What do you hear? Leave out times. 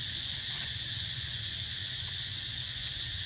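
Steady, even drone of an insect chorus, with a few brief sharp clicks.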